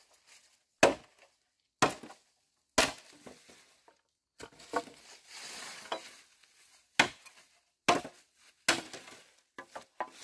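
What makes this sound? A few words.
breaking sticks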